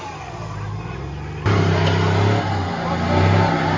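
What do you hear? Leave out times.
Off-road challenge truck's engine revving hard under load as it climbs a steep muddy slope.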